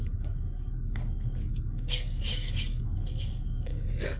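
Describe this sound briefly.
Dry cat kibble clicking and skittering on a hard floor as cats chase and bat at the pieces: scattered sharp ticks.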